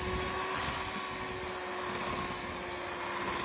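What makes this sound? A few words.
hand mixer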